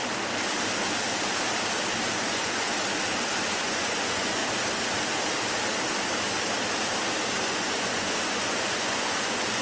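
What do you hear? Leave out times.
Waterfall rushing steadily: an even, unbroken hiss and roar of falling water over rock, with no change in level.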